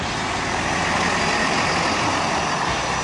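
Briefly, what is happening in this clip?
Toyota dual-cab ute driving past close by.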